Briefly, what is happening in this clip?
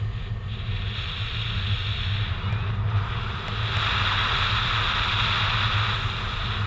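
Airflow rushing over the camera's microphone in paraglider flight.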